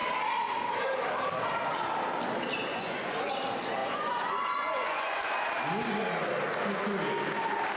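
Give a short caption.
Basketball dribbling and bouncing on a hardwood court during a game, with a crowd's voices and shouts echoing through a large gym.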